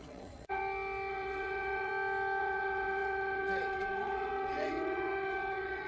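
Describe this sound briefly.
Several sirens wailing at once.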